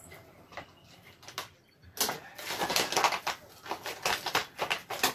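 A small packet crinkling and rustling as it is handled and folded by hand, in quick crackly bursts starting about one and a half seconds in.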